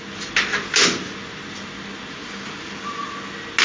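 Magnets being set down around a wooden board on a CO2 laser's steel honeycomb bed, clicking sharply: two lighter clicks about half a second and a second in, and a louder one near the end. A steady low hum runs underneath.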